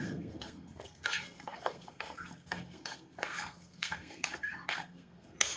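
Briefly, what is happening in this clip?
Metal spoon stirring flour and spices into a thick batter in a glass bowl.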